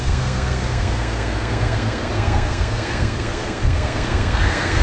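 Street traffic noise: a steady, heavy low rumble of road vehicles.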